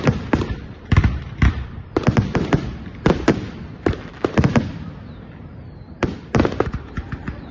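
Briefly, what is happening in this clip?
Fireworks display: aerial shells bursting in a rapid, irregular run of sharp bangs.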